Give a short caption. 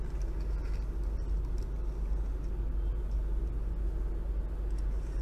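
Steady low background hum, with the faint rolling of a die-cast metal toy car's small plastic wheels as it is pushed back and forth on a tabletop.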